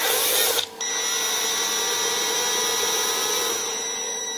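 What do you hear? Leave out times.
Cordless power driver spinning a bolt into a hole in an MDF wasteboard.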